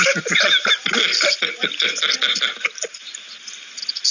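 Men laughing and chuckling, mixed with a few broken words. It fades to quiet about two and a half seconds in.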